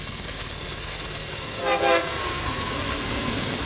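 Diesel freight locomotives, a GE C40-8W and a C40-9W, passing close by with a steady low rumble. About one and a half seconds in, one short blast of a multi-note locomotive air horn.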